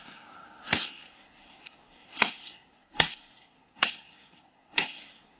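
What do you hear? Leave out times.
Dry sugarcane stalks and leaves being handled and broken: a run of sharp, irregular snaps and cracks.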